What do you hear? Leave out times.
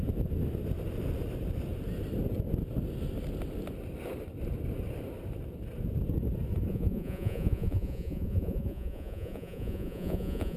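Wind rushing over the skier's camera microphone while skiing fast down a groomed slope.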